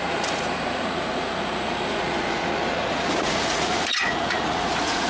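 GE through-the-wall air conditioner running, its outdoor side giving a steady fan-and-compressor hum, with a few brief clicks about three to four seconds in.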